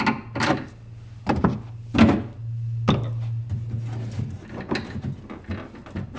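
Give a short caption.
A screwdriver prying plastic push pins out of a BMW E92 M3's black trunk sill trim: scattered clicks, knocks and scrapes of hard plastic.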